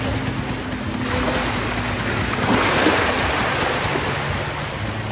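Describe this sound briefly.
Small waves washing onto a beach.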